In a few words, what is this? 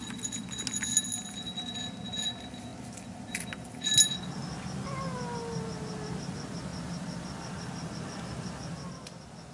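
cat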